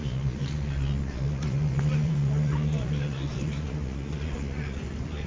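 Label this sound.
voices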